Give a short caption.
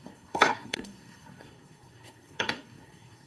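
Irregular sharp clinks and knocks of hard objects, tools or workpieces, being picked up and set down, about a dozen spread out with quiet between them.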